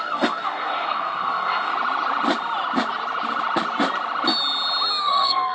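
A marching band playing siren-like sliding tones that swoop up and down, then a long fast-warbling held note, over scattered drum hits.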